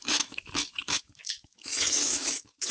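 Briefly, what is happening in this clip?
Close-miked eating sounds of spicy stir-fried noodles.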